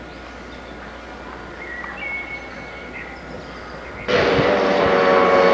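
Birds chirping faintly. About three and a half seconds in, a much louder steady noise with several held tones cuts in suddenly and carries on.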